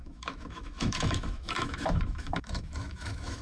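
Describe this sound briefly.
Sheathed electrical cable being pulled and pushed through a plastic electrical box and along wooden studs: irregular rubbing and scraping of cable sheathing on plastic and wood.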